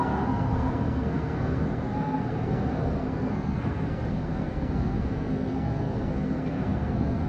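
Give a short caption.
Steady low rumble of an indoor ice rink's room noise.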